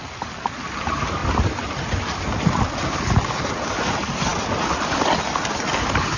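Dog sled running along a packed snow trail: a steady hiss of the runners sliding over snow, with wind on the microphone and scattered small knocks. It grows a little louder as the ride goes on.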